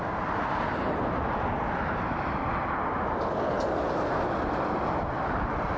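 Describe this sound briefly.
Road traffic on a dual carriageway.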